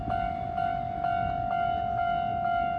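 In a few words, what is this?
crossing bell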